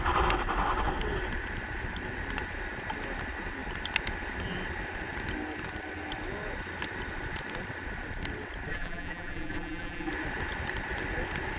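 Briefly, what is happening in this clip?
Steady wind noise from the airflow of paraglider flight rushing over an action camera's microphone, with scattered crackles and clicks.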